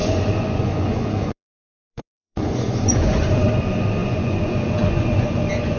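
Interior running sound of a Korail Class 3000 (70 series) electric multiple unit with Mitsubishi GTO traction equipment, running steadily: a constant rumble with a steady whine over it. About one and a half seconds in, the sound cuts out completely for about a second, with one click in the gap, then resumes unchanged.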